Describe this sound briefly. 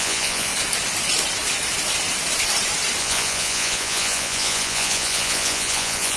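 Steady rain falling on the leaves and branches of a papaya tree.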